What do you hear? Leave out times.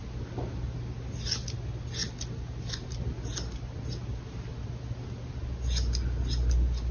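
Grooming scissors snipping through a Bichon Frise's curly coat: quiet, crisp snips in quick runs of several cuts, with short pauses between runs.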